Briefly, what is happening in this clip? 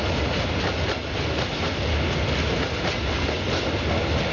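Freight train of hopper wagons rolling past close by: a steady low rumble of steel wheels on the rails, with the clack of wheels over the rail joints.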